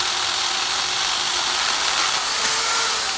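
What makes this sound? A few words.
pole saw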